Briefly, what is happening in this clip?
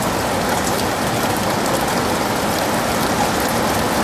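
Heavy rain pouring steadily and splashing on a wet surface, with a few single drops ticking out above the hiss.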